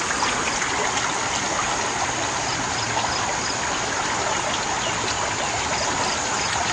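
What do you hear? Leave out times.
Floodwater of the swollen Daduru Oya river rushing past in a steady, even noise.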